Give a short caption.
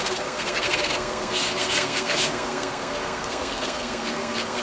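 Graphite pencil sketching on drawing paper: light scratching strokes that come in short, irregular runs.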